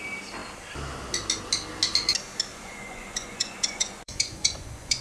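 Black redstart giving a series of short, hard ticking calls, several a second, starting a little under one and a half seconds in.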